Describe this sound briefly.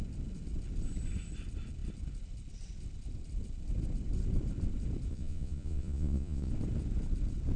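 Wind buffeting an action camera's microphone, a steady low rumble, with indistinct voices.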